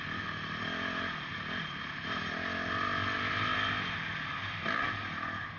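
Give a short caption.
Yamaha motocross bike's engine, heard from the onboard camera, revving up and down repeatedly as it rides the dirt track. Occasional sharp knocks cut through, and wind rushes on the microphone.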